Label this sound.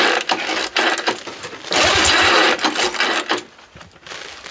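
pull starter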